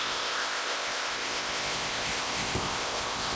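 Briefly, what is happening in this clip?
Pacific surf: small waves breaking and washing up over a sandy beach in a steady rush, with wind buffeting the microphone.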